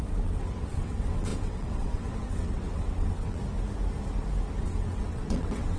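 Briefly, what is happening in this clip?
Steady rumble and hum of running bakery machinery: the bread oven and dough machine.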